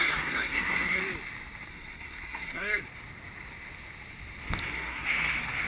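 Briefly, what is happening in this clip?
A few short snatches of voice.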